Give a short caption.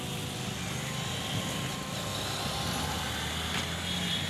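Busy street traffic: engines of motorcycles and auto-rickshaws running.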